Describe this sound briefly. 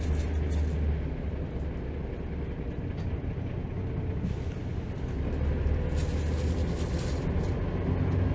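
Diesel engine of a 1985 Mercedes-Benz O405 city bus, heard from inside while riding.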